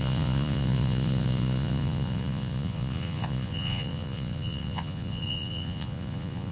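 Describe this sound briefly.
Steady high-pitched shrill of an insect chorus in the forest, over a low rumble that slowly fades.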